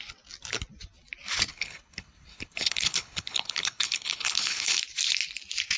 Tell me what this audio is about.
Sound effects > Objects / House appliances
Unwrapping a Sweet
Slowly unwrapping a plastic sweet wrapper.
crack, crackle, crackling, crush, foley, package, peel, plastic, pop, snap, sweet, unwrapping